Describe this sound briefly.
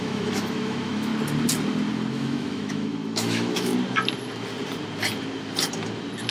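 Street traffic.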